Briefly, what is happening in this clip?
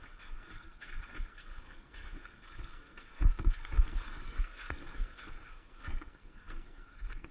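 Footsteps squelching and splashing through muddy puddles at a walking pace.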